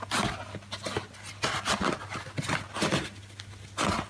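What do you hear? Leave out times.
A cat pawing and patting at a cardboard box: irregular taps, scratches and crinkles of paws and claws on cardboard.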